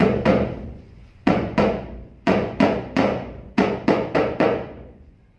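Hammer blows driving a nail into the wall, about fourteen sharp strikes in quick runs of two to four, each ringing briefly, while electrical cable is being fastened along the wall.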